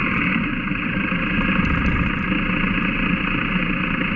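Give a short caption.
BMW GS Adventure motorcycle's boxer-twin engine running steadily at low speed on a dirt track.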